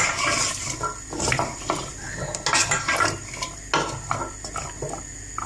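A spoon stirring chopped carrots in a pan, scraping and clinking against the pan in an uneven rhythm, with one sharper knock about four seconds in. The stirring dies down near the end.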